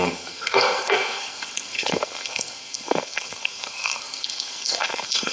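Soft, scattered mouth noises of eating and drinking: chewing ramen noodles and sipping dark beer from a glass, with small clicks between.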